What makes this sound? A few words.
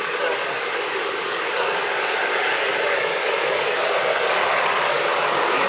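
ambient noise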